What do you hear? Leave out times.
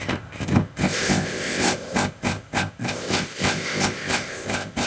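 Air ratchet on a shop air line running in one long burst with hissing exhaust air.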